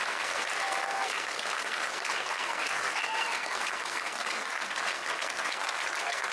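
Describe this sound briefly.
Audience applauding steadily throughout, dense continuous clapping.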